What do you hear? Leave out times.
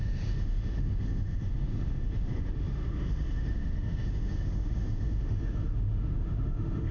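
Steady low rumble of a car driving down a road, heard from inside the cabin, with thin sustained tones over it that change pitch now and then.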